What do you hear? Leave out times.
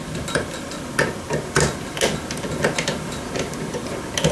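Irregular small clicks and taps from a screwdriver driving small screws into the metal jaws of a PanaVise 350 vise, mixed with the knock of the metal jaw parts being handled.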